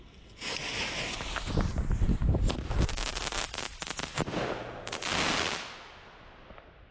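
Single-shot firework going off after being lit: about half a second in, a long rushing hiss with several sharp cracks starts, the loudest crack coming about four and a half seconds in, then a short final burst of crackle that fades away over the next two seconds.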